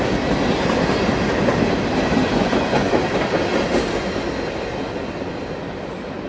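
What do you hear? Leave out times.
Freight train's refrigerated boxcars rolling past close by, steel wheels running on the rails.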